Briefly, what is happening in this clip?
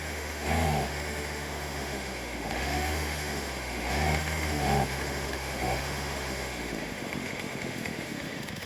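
Craftsman WS210 string trimmer's small two-stroke engine running, its pitch surging up and falling back again and again as the throttle is worked.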